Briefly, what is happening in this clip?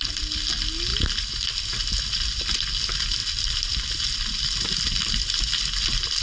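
Underwater reef sound: a constant crackling hiss of snapping shrimp.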